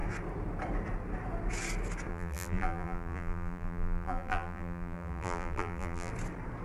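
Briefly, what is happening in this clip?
Scattered light clicks and taps of petit-beurre biscuits being handled and laid on pudding in a glass baking dish, with fingers and biscuits knocking against the glass, over a low steady hum.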